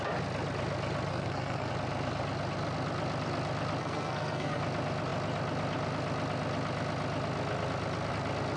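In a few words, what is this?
tractor engine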